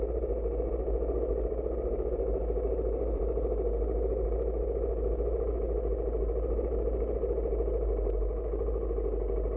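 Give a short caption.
Honda XR600's single-cylinder four-stroke engine running steadily as the motorcycle rides along a dirt road, heard from on the bike.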